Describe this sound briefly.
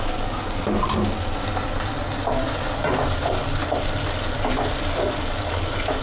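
Onion-and-capsicum gravy sizzling in a non-stick pan as it thickens with freshly added cornflour slurry, stirred with a wooden spatula. The spatula knocks against the pan now and then in short sharp clicks.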